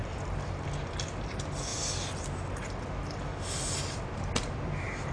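A person eating a barbecued chicken drumstick: chewing and mouth noises, with two breathy sucking sounds about one and a half and three and a half seconds in and a sharp click near the end, over a steady low hum.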